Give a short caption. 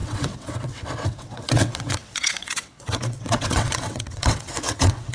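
Clear packing tape being torn and peeled off a cardboard box, with irregular rips and scrapes of the cardboard and crinkling of plastic wrapping.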